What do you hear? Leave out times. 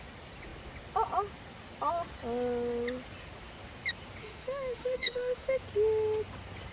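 Wild Australian ringneck (twenty-eight) parrots calling close by: a few short, sharp chirps that sweep steeply upward, scattered through, among soft low human coos and murmurs.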